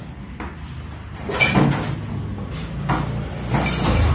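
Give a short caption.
Knife blade cutting through a sheet of monay bread dough and knocking against the wooden table, a few dull thuds over a low steady hum.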